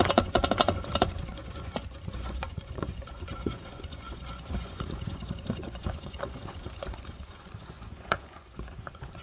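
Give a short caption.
Hamsters running in clear plastic exercise wheels.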